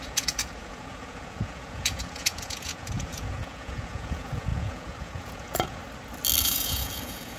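Clicks and knocks of small plastic candy containers being handled over a plastic bowl, with a brief squeak near the middle. Near the end a short hissing rattle of tiny sugar-coated candies spilling from a hand into the bowl.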